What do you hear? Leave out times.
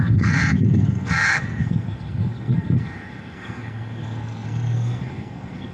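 A crow cawing.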